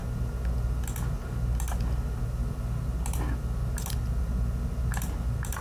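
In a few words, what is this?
computer mouse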